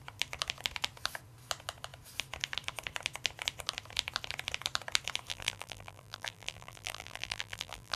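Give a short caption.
Lofree Edge low-profile gasket-mounted mechanical keyboard with Kailh POM 2.0 linear switches and stock PBT keycaps being typed on steadily: a dense run of quiet, crisp keystroke clicks.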